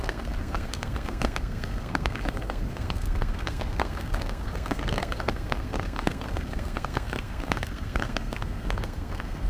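Steady rain falling, with a dense, irregular patter of individual drops striking an umbrella close overhead.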